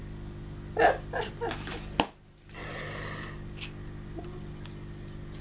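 A woman's short breathy laughs, then a sharp click of a clear plastic box lid being handled, over a steady low hum.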